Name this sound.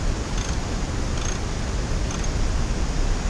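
ratchet wrench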